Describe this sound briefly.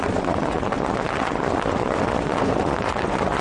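Motorcycle riding at highway speed: steady wind rushing over the microphone, over the hum of the engine and tyres on the road.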